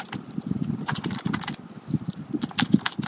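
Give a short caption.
Close-miked biting into crispy fried chicken.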